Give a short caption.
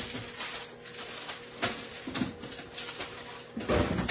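A few sharp knocks and clunks, mostly in pairs, typical of kitchen handling such as cupboard doors or drawers.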